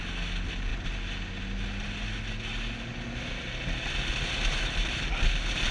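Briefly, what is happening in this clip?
Suzuki DR650's single-cylinder four-stroke engine under way.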